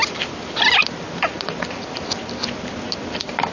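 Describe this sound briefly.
Scattered sharp clicks, taps and short scrapes of foam board panels being handled and fitted together and sealant being spread with a plastic spatula.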